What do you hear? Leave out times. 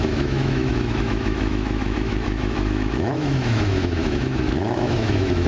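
Kawasaki ZZR600 inline-four motorcycle engine breathing through a Two Brothers M2 bolt-on silencer, revved over and over. The pitch climbs and drops back several times.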